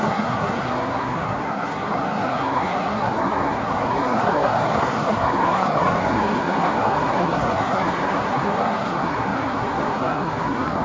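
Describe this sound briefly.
Steady traffic noise, with a Kinkisharyo P3010 light-rail car rolling into the platform.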